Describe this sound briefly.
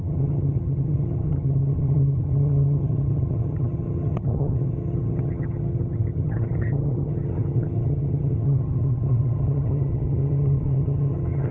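Suzuki GSX-R 600's inline-four engine running at a steady cruise, holding nearly constant revs, under a continuous rush of wind and road noise.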